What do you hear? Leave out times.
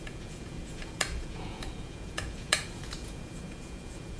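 Light, scattered clicks and taps of carbon-fibre drone frame parts, standoffs and hex screwdrivers being handled during assembly, about half a dozen sharp ticks over a low background.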